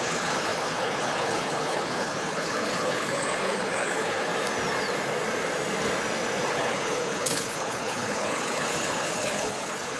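Steady diesel-like engine running from the RC Komatsu PW180 model excavator's sound module, over the continuous din of a busy hall.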